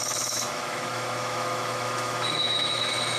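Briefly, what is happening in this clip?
Milling machine running.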